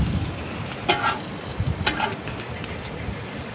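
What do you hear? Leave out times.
Metal spatula scraping and clanking against a large iron tawa as chicken is stir-fried, over a steady sizzle.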